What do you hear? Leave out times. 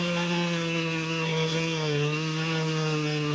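Stihl MS 440 two-stroke chainsaw running flat out, ripping lengthwise through a southern yellow pine log in an Alaskan chainsaw mill.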